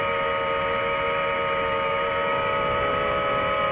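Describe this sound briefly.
DJI FPV drone's motors and propellers whining steadily as several held tones, heard from the drone itself.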